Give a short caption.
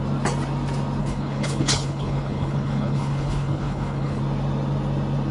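Bongard spiral dough mixer running with a steady motor hum, kneading bread dough.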